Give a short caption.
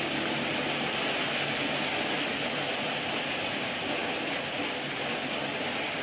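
Steady hiss of rain.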